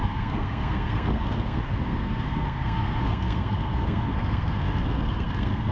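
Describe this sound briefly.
Steady rush of wind buffeting a racing bicycle's GoPro microphone at race speed, heavy and low, with a thin steady whine underneath.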